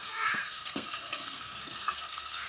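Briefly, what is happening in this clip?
Tomato masala sizzling in a steel kadai over a gas flame as a curd and spice mixture is poured in and stirred, with scattered light scrapes and taps of a metal spoon against the pan.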